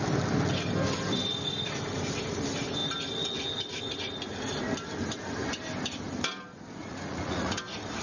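Slotted metal spatula repeatedly scraping and clanking against a large wok as chicken, cabbage and capsicum are stir-fried, with frying sizzle underneath.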